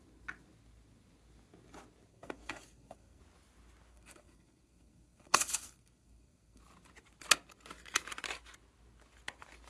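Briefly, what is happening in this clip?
Slime ASMR handling sounds: scattered crisp crackles and tearing scrapes as eyeshadow powder is broken over a tray of slime, glitter and foam pieces.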